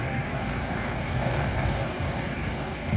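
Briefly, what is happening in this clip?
Steady rumble of heavy dump trucks' diesel engines at an earthworks site.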